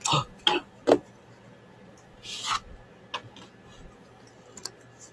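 Game cards handled on a tabletop: three sharp clicks of cards being set down in the first second or so, a brief rustling slide of a card about halfway through, then a few faint ticks.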